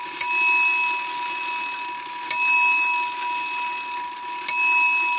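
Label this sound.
bell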